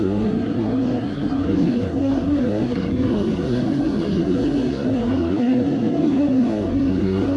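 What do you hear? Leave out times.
Dirt bike engine revving up and down, its pitch rising and falling again and again as the rider works the throttle over rocky ground.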